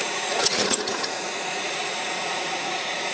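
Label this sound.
lawnmower engine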